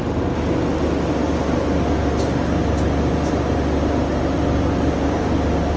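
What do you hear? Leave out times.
A bus's electric cooling fan running at one steady pitch, not following the engine's revs, over the bus's low engine and road rumble.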